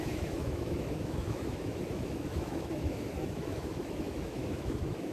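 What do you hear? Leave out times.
Steady road and engine rumble of a moving car.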